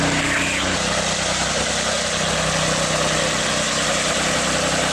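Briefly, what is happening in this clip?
Walk-behind power trowel's small gasoline engine running steadily as it finishes the concrete slab, its pitch wandering slightly.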